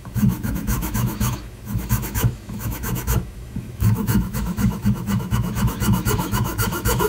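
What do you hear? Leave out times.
A small needle file rasping back and forth on a small wooden model part clamped in a vise, in runs of quick strokes with short pauses between them.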